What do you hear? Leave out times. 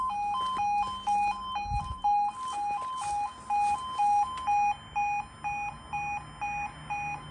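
Level crossing warning alarm sounding a steady pulsing two-tone beep.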